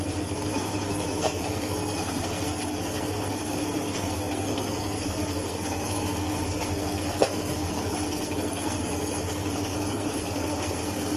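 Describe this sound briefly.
Motor-driven dough-sheeting roller machine running steadily as dough sheets are fed through its rollers: a constant mechanical hum.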